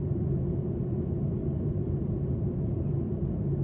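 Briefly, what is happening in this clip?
Steady cabin noise inside a Boeing 737-800 climbing after takeoff: its CFM56-7B engines and the rushing airflow make an even, low drone.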